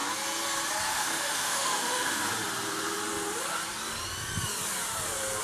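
A motor drones steadily in the background, its pitch wavering and rising and falling once about two thirds of the way through. A low, uneven rumble joins near the end.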